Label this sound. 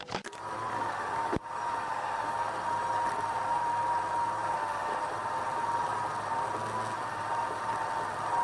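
shopping cart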